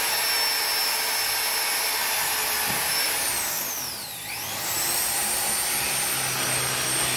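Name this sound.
power tool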